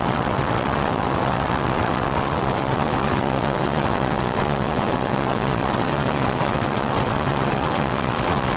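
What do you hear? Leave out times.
CGS Hawk ultralight's engine running at a steady cruise in flight, a constant drone with a thick rush of air noise over it.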